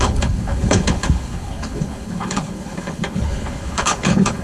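Control lines and blocks of a Cape Horn servo-pendulum self-steering gear working under the deck of a sailboat, giving irregular clicks and creaks over a low steady hum.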